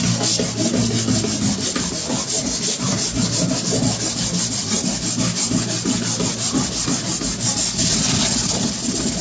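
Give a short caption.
A rag rubbing back and forth over the wooden top of an old radio cabinet in quick, repeated strokes, wiping off varnish softened by paint stripper.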